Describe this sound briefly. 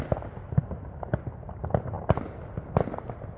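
Fireworks going off without pause.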